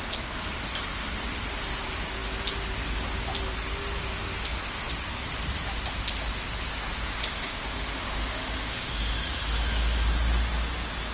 Utena, Lithuania, rain and thunder